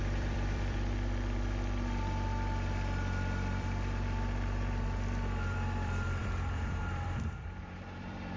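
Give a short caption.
Kubota B2601 compact tractor's three-cylinder diesel engine running steadily while its grapple digs out stumps and rocks.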